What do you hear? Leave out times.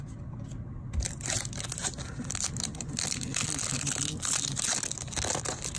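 Foil wrapper of a 2023 Topps Update hobby pack of baseball cards being crinkled and torn open by hand.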